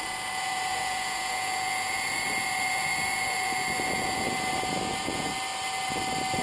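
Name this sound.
quadcopter drone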